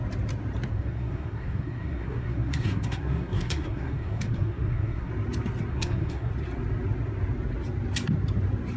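Light taps and scratchy clicks of a kitten playing against a wooden cabinet on a wooden floor, with two sharper knocks near the end, over a steady low hum.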